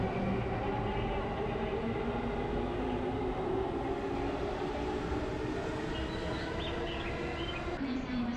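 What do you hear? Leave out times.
Electric commuter train at a station platform, with a steady hum under the chatter and footsteps of a crowd.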